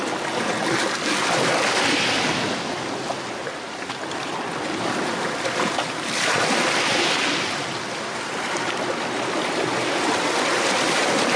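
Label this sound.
ocean waves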